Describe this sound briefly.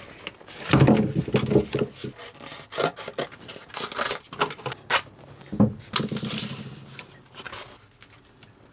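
Hands working cardboard and a plastic vent fitting.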